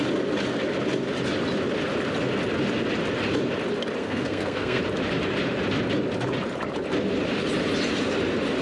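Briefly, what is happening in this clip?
Dump truck tipping its bed and a load of large rip-rap rock sliding and crashing out onto the ground, over the truck's running diesel engine. The truck's backup alarm beeps at times.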